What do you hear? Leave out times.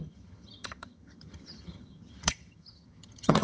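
Irregular clicks, knocks and clatter of metal sewing-machine parts being handled and worked loose during dismantling.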